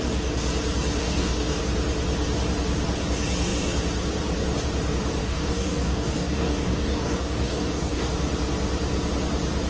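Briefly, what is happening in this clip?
Cummins Westport ISL G natural-gas six-cylinder engine of an Orion VII transit bus idling steadily, heard from inside the passenger cabin.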